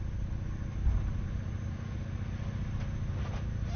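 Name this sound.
ship engine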